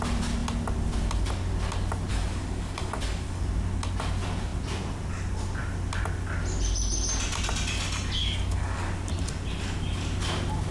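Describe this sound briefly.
Computer keyboard typing and mouse clicks over a steady low hum, with birds chirping in the background.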